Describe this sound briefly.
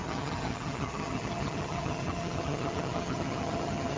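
Komatsu D51PX crawler dozer's diesel engine working under load, with the clank and rattle of its steel tracks as it pushes dirt.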